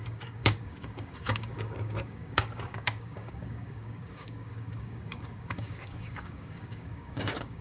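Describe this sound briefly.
Close-up handling of a picture frame and card: irregular sharp clicks and taps as the frame's metal turn clips, hardboard backing and frame are moved and set down on a desk, with light rustling of paper and card. A low steady hum runs underneath.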